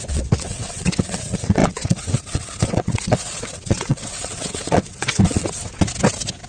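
Irregular clicks and knocks, with light rustling in between, of small computer parts being handled and fitted.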